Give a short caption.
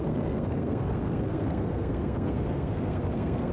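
Sport motorcycle cruising at highway speed: heavy wind rushing over the microphone on top of the engine's steady drone.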